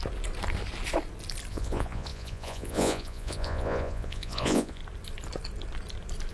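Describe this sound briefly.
Close-miked slurping and chewing of saucy instant noodles eaten with chopsticks: a constant, irregular run of wet slurps, smacks and small mouth clicks.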